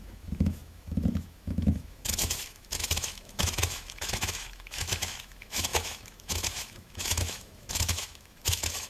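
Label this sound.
tapping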